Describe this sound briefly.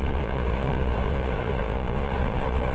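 Long-distance passenger train running along the track, heard from aboard the carriage: a steady rumble of wheels on rails.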